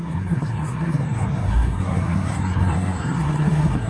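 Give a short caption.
Off-road SUV engine running under load on a rough rocky track.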